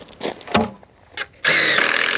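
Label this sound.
impact driver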